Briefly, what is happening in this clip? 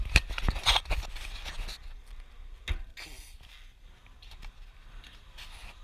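Wind rushing over the microphone of a camera riding on a spinning playground pole ride, broken by three sharp knocks.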